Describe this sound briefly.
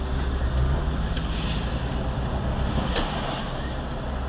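Road noise and low engine rumble inside a moving vehicle's cabin.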